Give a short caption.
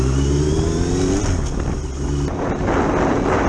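Sport motorcycle ridden on the road, heard from on board: wind rush over the microphone with the engine running underneath.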